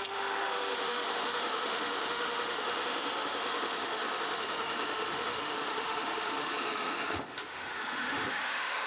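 Cordless drill boring through the thin sheet-steel body of a wheelbarrow with a twist bit, running steadily under load. It cuts out about seven seconds in, runs again briefly and then fades.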